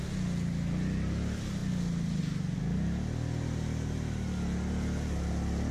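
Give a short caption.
ATV engine, heard close up from a camera on the quad, running under load with its note rising and falling as the throttle is worked while it drives through muddy water, with water and mud splashing.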